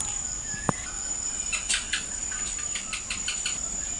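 A faint, steady, high-pitched insect trill, like a cricket, with a sharp click about a second in and a short run of light clicks in the middle, a steel spoon tapping a steel mixer jar as sugar is spooned in.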